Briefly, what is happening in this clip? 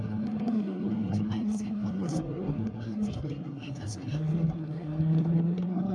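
A 4th-generation Camaro's LS1 V8 heard from inside the cabin, pulling and backing off again and again through a slalom run, its pitch rising and dropping repeatedly.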